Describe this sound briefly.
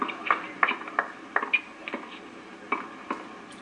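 Tennis balls struck by rackets during a doubles point at the net, mixed with players' footsteps on a hard court.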